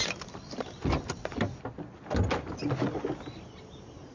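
A driver unbuckling his seatbelt and getting out of a car to open the back: a click and a short whir of the belt, then a few knocks and thuds of the car door and bodywork, the loudest about two and a half seconds in.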